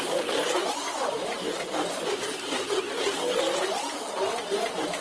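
HO slot car (Viper V1 chassis with a 2.5-ohm outlaw armature motor) running laps at speed. Its small electric motor whines, the pitch rising and falling again and again as it speeds up and slows down around the track, over a steady clatter of the car on the track.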